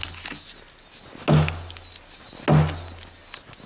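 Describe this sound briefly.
Forged Toporsib 'Burunduk' axe on a 75 cm handle chopping into a dry standing-dead tree trunk, biting out the felling notch in small chips.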